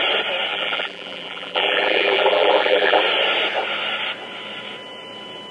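Emergency-services radio traffic from an online scanner feed: two clipped, narrow-sounding voice transmissions, with quieter stretches of radio hiss between them and after the second one ends, about four seconds in.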